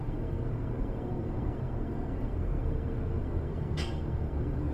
Mississippi Parking Garage Elevator, Lawrence, Kansas, USA - MS Parking Garage Elevator
Recording of trip on elevator in Mississippi Parking Garage